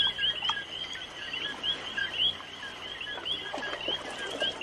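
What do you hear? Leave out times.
A dense evening chorus of small calling animals.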